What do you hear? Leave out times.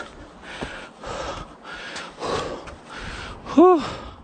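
A man laughing in pulsing bursts.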